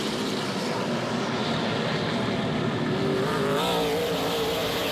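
A pack of stock cars racing by on a paved oval, several engines running hard together with a wavering pitch; the sound brightens about three and a half seconds in as the pack passes close.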